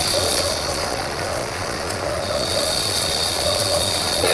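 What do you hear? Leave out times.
Electroputere 060-DA (LDE2100) diesel-electric locomotive with a Sulzer engine running while shunting slowly: a steady engine drone with a high whistling whine.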